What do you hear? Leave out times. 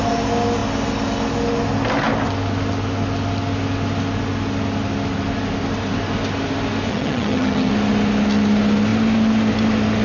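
Mobile crane's diesel engine running steadily as it hoists a tower crane jib.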